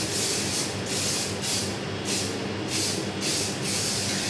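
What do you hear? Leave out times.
Aerosol spray can hissing in many short bursts.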